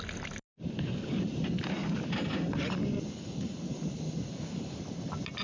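Water trickling from a jug's spigot into a steel pot of rice. After an abrupt cut, the pot of rice and sausage bubbles on a canister gas stove as a steady low noise, with a few light metal clinks near the end.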